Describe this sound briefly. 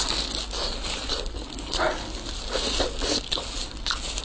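Crisp crust of pan-fried stuffed flatbreads (xianbing) tearing and crackling as gloved hands pull them apart, with the crinkle of thin plastic gloves.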